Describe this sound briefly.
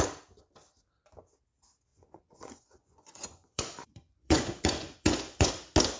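Plastic truck bumper cap being pounded down onto a steel front bumper by hand.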